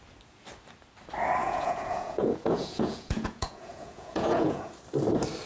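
Handling noises: a few sharp clicks and knocks about halfway through, among muffled rustling and movement.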